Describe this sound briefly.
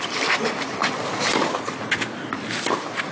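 Tennis rally on a clay court.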